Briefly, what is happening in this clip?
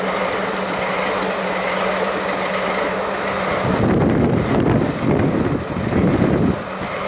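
JNR Class DD51 diesel-hydraulic locomotive, powered by two V12 diesel engines, starting up.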